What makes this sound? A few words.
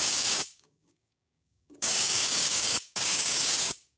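spray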